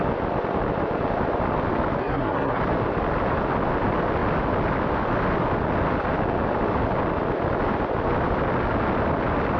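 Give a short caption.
Electric motor and propeller of an AR900 RC flying wing running at half throttle, picked up by the onboard camera as a loud, steady rush of wind noise with a faint constant motor tone running through it.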